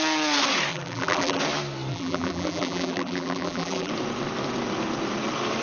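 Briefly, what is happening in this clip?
Pickup truck's engine revving in quick blips.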